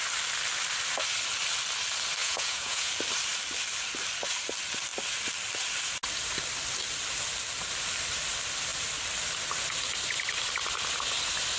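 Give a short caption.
Spice paste frying in hot oil in a wok: a steady sizzle, with the wooden spoon scraping and tapping against the pan as it is stirred.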